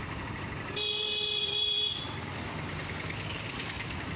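A vehicle horn sounds once, held for about a second, over the steady rumble of wind and engine from a moving scooter.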